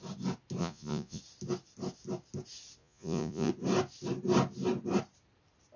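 Ink pen scratching across paper in quick, repeated sketching strokes, about three a second, with a couple of brief pauses.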